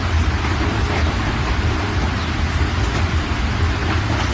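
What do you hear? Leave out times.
Steady rain falling: an even hiss with scattered light ticks and a low rumble underneath.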